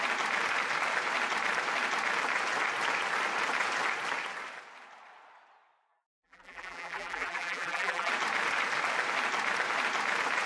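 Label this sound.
applause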